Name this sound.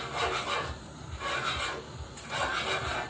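metal scraping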